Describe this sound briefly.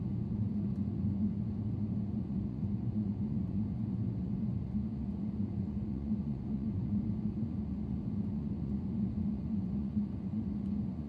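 Steady low drone inside an airliner cabin as the jet taxis, its engines running at low power. It holds an even pitch and loudness with no surges.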